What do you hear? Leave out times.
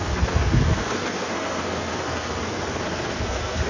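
Steady rain falling, a continuous even hiss of water.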